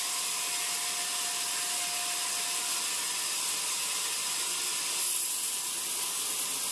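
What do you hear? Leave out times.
Band sawmill cutting a wet teak log lengthwise into a slab. The blade makes a steady, loud hiss through the wood over the running machine.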